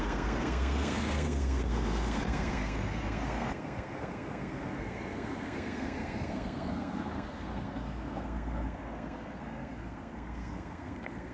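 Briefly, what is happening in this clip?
Road traffic.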